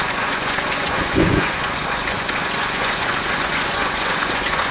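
Whole fish pan-frying in hot oil on a gas stove, a steady sizzle, with one brief low thump just under one and a half seconds in.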